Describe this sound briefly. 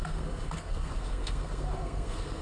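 Steady car engine and road rumble heard inside a moving car's cabin.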